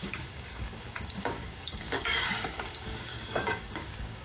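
Onion bhajis (gram-flour fritters) frying in hot oil in a stainless steel kadhai, the oil sizzling and crackling. A steel slotted spoon clinks and scrapes against the pan a few times as the fritters are lifted out.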